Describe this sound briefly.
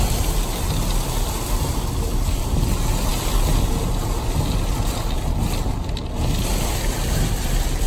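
Wind-driven rain from a hurricane beating on a moving car, mixed with tyre and road noise, heard from inside the cabin as a steady, dense noise that is heaviest at the low end.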